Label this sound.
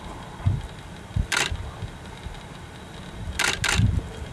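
bird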